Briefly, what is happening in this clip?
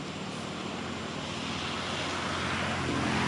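Background road traffic.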